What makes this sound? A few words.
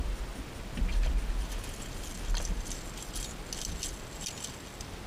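fishing gear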